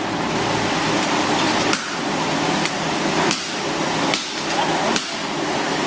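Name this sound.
knocking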